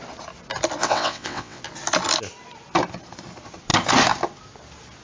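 Plastic and metal clicks, scrapes and knocks as a screwdriver works in a washing-machine pulsator's hub and the plastic centre cap is fitted back on, with the loudest clatter about three-quarters of the way through.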